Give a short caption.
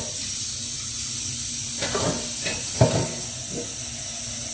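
Kitchen tap running steadily into a pot as it fills with water.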